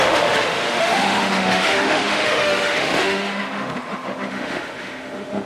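Off-road Jeep's engine running at high revs as it churns through a deep mud pit, with a loud rush of thrown mud and water. The noise eases about three and a half seconds in while the engine keeps running.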